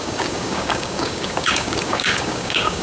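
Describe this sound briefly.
A person chewing food close to the microphone, with scattered wet mouth smacks and clicks.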